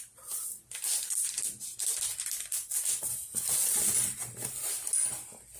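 Irregular crinkling of the clear plastic wrapper around a sealed face mask as it is handled and set down, with rustling of the fabric backpack.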